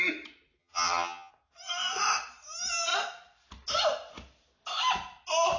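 A man's wordless crying-out in about seven short bursts with brief silences between, some falling in pitch, like exaggerated sobbing and gasping.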